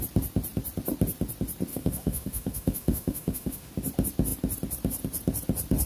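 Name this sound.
coloured pencil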